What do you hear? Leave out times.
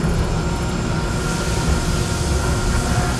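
Five-axis CNC machining centre milling titanium with a 3/8-inch ball end mill under flood coolant, spindle at about 5,100 rpm: a steady machine hum with a few held tones.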